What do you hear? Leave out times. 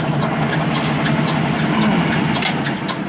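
Air-cooled flat-four engine of a 1965 Volkswagen bus idling steadily.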